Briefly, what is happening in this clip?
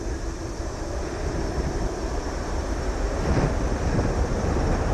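Distant jet airliner's engines during its landing roll-out.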